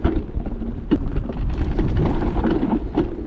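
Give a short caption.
Merida eONE-SIXTY electric mountain bike ridden over rough trail: tyres, chain and frame rattling and clattering over stones and roots, with many short knocks throughout.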